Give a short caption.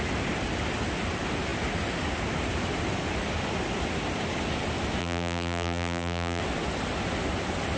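Steady, loud rush of white water cascading over rocks in a series of small falls.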